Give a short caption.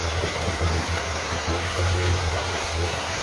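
Steady rushing of a flowing stream.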